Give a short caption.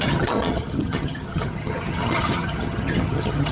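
Water lapping and trickling against the hull of a small aluminium boat, with a steady low hum underneath.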